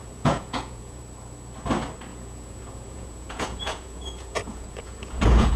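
Scattered light clicks and knocks of handling, a few seconds apart, then one much louder thump with a deep low end near the end.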